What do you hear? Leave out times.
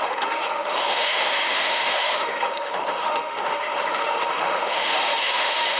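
Road bike descending a dirt fire road: tyres rolling and crunching over loose dirt and the bike rattling over the rough surface. A loud rushing hiss sits on top and drops away several times.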